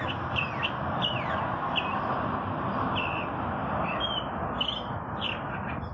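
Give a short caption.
Mockingbird singing: a varied string of short, sharp notes.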